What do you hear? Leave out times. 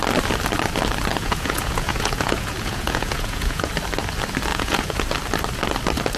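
Heavy rain drumming on a clear plastic umbrella overhead.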